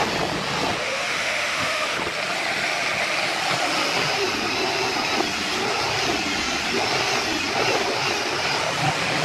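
Electric angle grinder fitted with a sanding disc, running steadily while sanding a curved wooden strip.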